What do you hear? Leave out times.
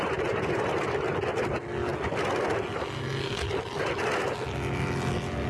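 Powerboat running at speed: a loud, steady rush of wind and spraying wake.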